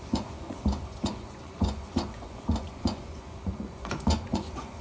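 A spatula stirring thick mutton gravy in a pan, knocking and scraping against the pan in a steady rhythm of about three strokes a second.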